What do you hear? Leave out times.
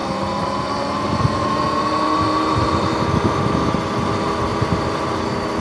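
Sur-Ron electric dirt bike's motor and drivetrain whining under way. The pitch rises as it speeds up and falls as it slows, a few times, over a steady rush of tyre and wind noise.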